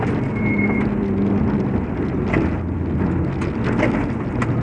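Subaru Impreza WRX STI rally car's turbocharged flat-four engine pulling at fairly steady revs, heard inside the cabin over gravel and tyre noise. A few sharp ticks of stones strike the car.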